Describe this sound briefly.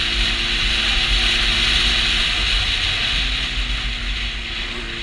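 Honda CB600F Hornet's inline-four engine pulling through the gears: its pitch climbs.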